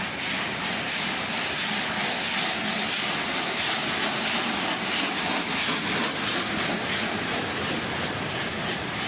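FS Class 625 steam locomotive and its vintage coaches rolling slowly past, a steady rushing of the running train with a regular light ticking about three times a second. Loudest about five and a half seconds in as the locomotive goes by.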